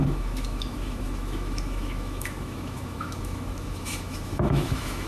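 Close-up eating sounds: a person biting and chewing food, with small wet mouth clicks. There is a short knock just after the start and a louder bite or smack about four and a half seconds in.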